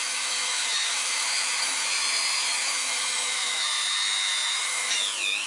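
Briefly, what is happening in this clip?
Dremel rotary tool running a polishing bit inside a brake caliper's cylinder bore, a steady high whine, polishing off corrosion.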